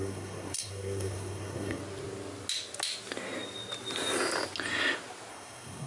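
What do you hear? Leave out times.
Flat screwdriver tip prying at a belt pulley's dust cap: a few small sharp metal clicks and light scraping.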